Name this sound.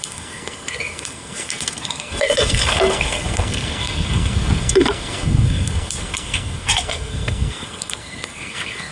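pouring water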